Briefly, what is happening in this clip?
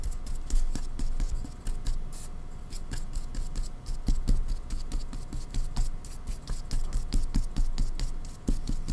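Flat paintbrush scrubbing acrylic paint onto paper in quick short strokes: a dense, irregular run of dry scratches.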